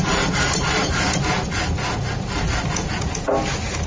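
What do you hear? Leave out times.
Square hollow steel tube being shifted and set in a drill press vise: metal scraping and rubbing, with a few sharp knocks, over a steady low hum.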